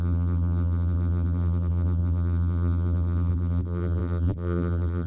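2019 Aprilia Tuono's V4 engine idling steadily with the bike standing still, heard close from the bike itself. About three and a half seconds in, two sharp clicks come with a brief change in the engine note.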